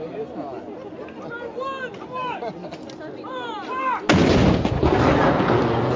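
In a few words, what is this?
artillery gun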